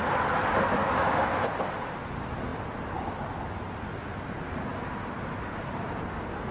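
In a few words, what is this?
road traffic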